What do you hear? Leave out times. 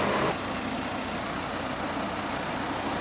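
Bus engines and road traffic.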